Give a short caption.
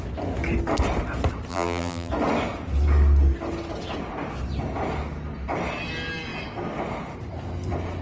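Beef cattle mooing in a pen.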